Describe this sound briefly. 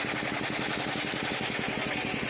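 Engine-driven portable circular sawmill running steadily, its large blade ripping sengon (albizia) wood as planks and logs are fed through it.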